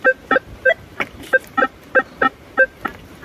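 Versa metal detector giving repeated short beeps, about three a second and alternating between a low and a high tone, as the coil passes over a buried target; the signal is a so-so one.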